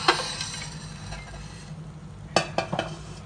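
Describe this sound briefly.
Crisp crunching of fried shrimp toast in several short bursts over a low steady hum.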